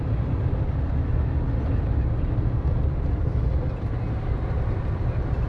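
Mercedes-Benz Actros truck heard from inside the cab on a downhill run: a steady low engine and road rumble.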